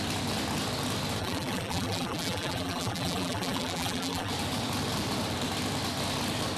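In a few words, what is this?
race car engine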